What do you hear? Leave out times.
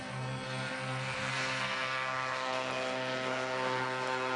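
Dominator gyroplane's Viking aircraft engine and pusher propeller at takeoff power, a steady droning tone.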